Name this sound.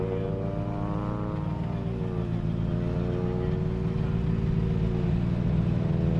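rally car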